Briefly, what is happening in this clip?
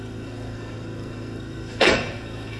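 Kitchen cooking clatter: pans, utensils and a knife knocking and clinking on the stove and counter now and then, over a steady mechanical hum.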